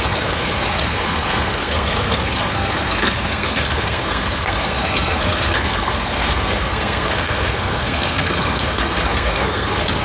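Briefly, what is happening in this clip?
Steady rain falling on the leaves of a tree, a continuous even hiss with individual drops ticking sharply now and then.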